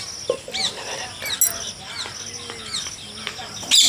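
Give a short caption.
Rose-ringed parakeets screeching.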